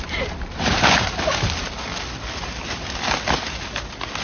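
Footsteps on a wooden deck and plastic carrier bags rustling as they are carried, with one sharp noise about a second in that is the loudest moment.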